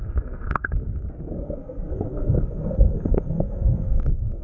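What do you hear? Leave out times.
Muffled underwater gurgling and sloshing of water with bubbles, heard through a waterproof camera housing as it moves through the water, in uneven rushes.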